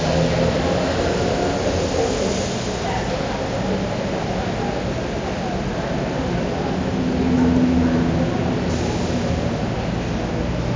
Walla from outside of a Medellin's metro station Stereo. Recorded with Zoom H3-VR.